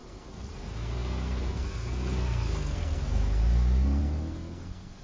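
Vintage convertible car's engine accelerating, its pitch climbing, dropping once at a gear change, then climbing again, loudest a little before three and a half seconds in. Near the end it switches suddenly to a steady low rumble.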